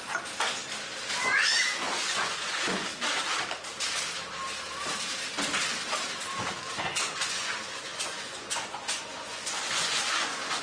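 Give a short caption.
Irregular sharp knocks and chops of a knife on coconuts, amid market bustle and some voices.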